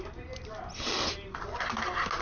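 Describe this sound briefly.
Trading card pack wrapper being handled and torn open: soft crinkling.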